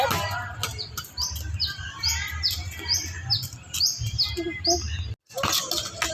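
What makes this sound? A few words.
bird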